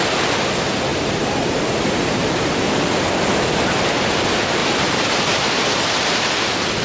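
Rough ocean surf breaking and churning foam rushing up the shore, a dense, steady wash that swells and eases a little. The sea is whipped up by storm, with waves about 3 metres high.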